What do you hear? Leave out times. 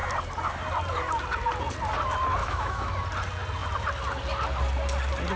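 A flock of chickens clucking, many short calls overlapping without a break.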